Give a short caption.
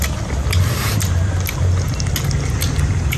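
A person chewing a piece of dry-fried fish pickle, with scattered small crunching clicks, over a steady low hum.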